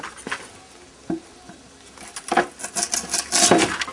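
Hatchet blade scraping and prying crumbling old plywood off a wooden wardrobe panel: a few light knocks at first, then a run of scraping, crackling strokes in the second half, loudest near the end.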